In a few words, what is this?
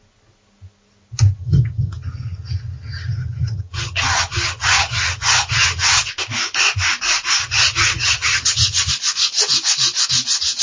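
sandpaper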